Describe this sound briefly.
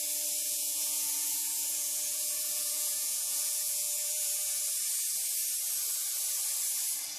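CNC router spindle running with a steady whine of several tones over a strong hiss as its bit cuts through pink foam board.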